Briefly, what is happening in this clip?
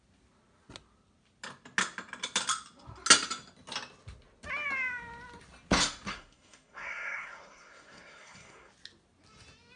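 Domestic cats meowing over and over, about a dozen rising-and-falling meows, begging for food at feeding time.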